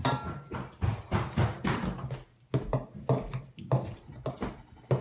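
Dough being mixed in a stainless steel bowl: irregular knocks, scrapes and squelches of a spoon and hands working a soft butter-and-egg dough against the metal, several a second.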